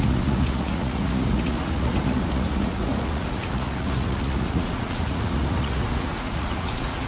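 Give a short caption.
Steady rain falling.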